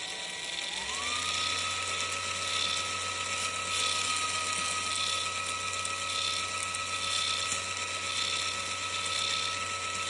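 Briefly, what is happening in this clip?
Electric motor driving the open-cased two-speed gearbox of a Capo Samurai Sixer 1/6 scale crawler.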